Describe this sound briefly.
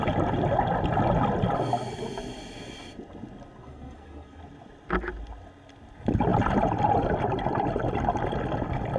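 Scuba diver breathing through a regulator underwater.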